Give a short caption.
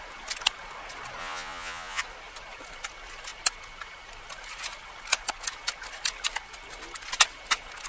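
Dry brush crackling and twigs snapping as branches are dragged from a brush pile, heard as many irregular sharp clicks, with a faint steady high tone underneath.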